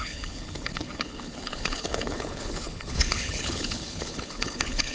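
Radon Slide Trail 10.0 full-suspension mountain bike riding fast down a leaf-covered dirt trail: tyres rolling over leaves and dirt with a low rumble, and the bike clicking and rattling irregularly over bumps.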